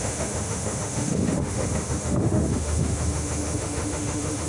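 Small fishing boat's engine running steadily under way, with a constant hiss of wind and water over it.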